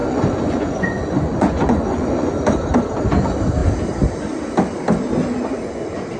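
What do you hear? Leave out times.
Narrow-gauge railway carriages rolling past close by, their wheels clattering with irregular sharp knocks on the rails. The sound grows fainter as the last carriage goes by.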